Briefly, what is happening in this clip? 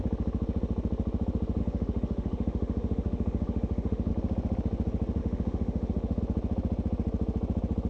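Suzuki DR-Z400 dual-sport motorcycle's single-cylinder four-stroke engine idling steadily at close range, with an even, rapid pulse.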